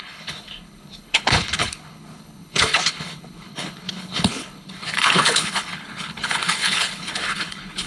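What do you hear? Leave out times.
Firewood branches snapping as they are broken by hand: a string of sharp cracks at irregular intervals, with rustling and crackling of twigs and brush between them.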